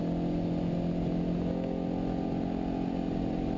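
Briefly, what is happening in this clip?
A car's engine heard from inside the cabin, driven hard on a race track.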